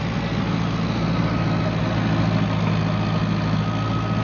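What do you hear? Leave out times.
Tractor engine running steadily under heavy load, powering an ARPS snow blower whose auger is driven straight off the PTO shaft, as it cuts through deep, heavy snow and throws it from the chute.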